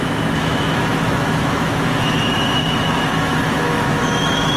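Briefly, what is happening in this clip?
Steady mechanical hum and rumble of background machinery.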